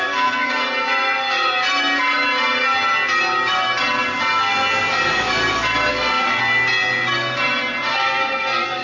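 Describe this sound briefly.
Church tower bells change ringing, the bells striking one after another in a steady, unbroken sequence.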